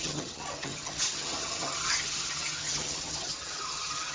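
Water running from a hand-held hose sprayer into a grooming tub, a steady hiss, with one sharp click about two seconds in.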